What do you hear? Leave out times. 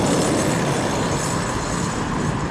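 Street traffic on a tram line: trams and road vehicles passing.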